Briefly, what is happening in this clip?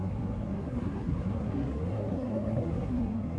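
Volvo B7TL double-decker bus under way, heard from inside the upper deck: engine rumble with a loud, hoover-like whine from its cooling fan.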